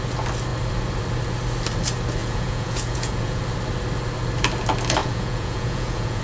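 A few short clicks and crinkles from a plastic palette cover and paint tubes being handled, the sharpest cluster about five seconds in, over a steady low hum.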